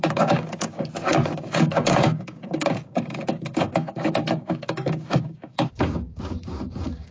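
Irregular clicks, taps and rattles of metal parts being handled inside a BMW E46 car door as a new window regulator and its motor are fitted. The clatter is dense for most of the stretch and thins out near the end.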